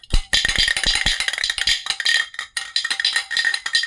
Sound effects > Human sounds and actions
Spray Can Shake
A nearly empty spray can being shaken recorded on my phone microphone the OnePlus 12R
empty, shaking, spray-can